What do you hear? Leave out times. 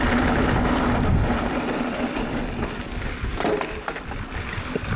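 Mountain bike rolling fast down a rocky dirt trail: wind buffeting the microphone over the rattle of the bike and tyres on loose dirt and stones.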